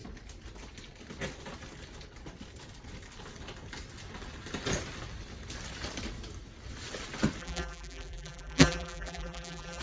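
Plastic wrap on a roll-packed mattress rustling as it is slit open with a box cutter and pulled back, with a few sharp ticks and knocks, the loudest a little before the end.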